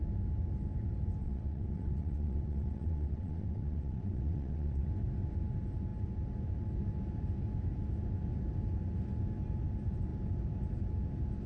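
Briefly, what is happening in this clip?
Boeing 787-9 cabin noise heard from a window seat on descent toward landing: a steady deep rumble of engines and airflow with a thin steady whine above it.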